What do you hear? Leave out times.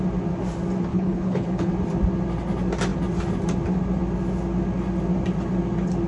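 A steady low hum runs throughout.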